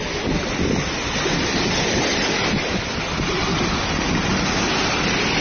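Small waves breaking and washing up onto a fine-sand beach, a steady hiss of surf that swells about four and a half seconds in, with wind buffeting the microphone.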